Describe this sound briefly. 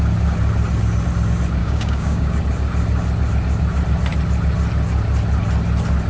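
Engine running steadily at one low speed, with a couple of short sharp clicks in the later part.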